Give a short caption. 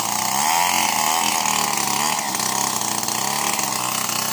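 Two-stroke chainsaw running under load as it rip-cuts along the length of a large timber beam, its engine pitch rising and falling over and over.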